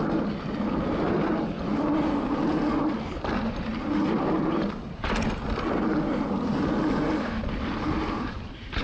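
Mountain bike rolling fast down a dirt trail: steady tyre and frame rattle with a drone that rises and falls every second or so, and two sharp knocks, about five seconds in and near the end.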